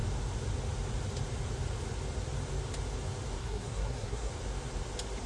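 Steady low rumble of a car's engine and tyres heard from inside the cabin while driving slowly on city streets, with a few faint ticks.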